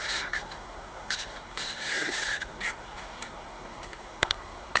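Handling noises from a stiffened paper RC helicopter canopy being worked by hand: short rustles and scrapes, then a few sharp clicks near the end.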